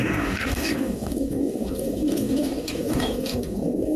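A flock of Shirazi pigeons cooing all at once, many overlapping calls in a continuous low chorus, with a few short sharp clicks among them.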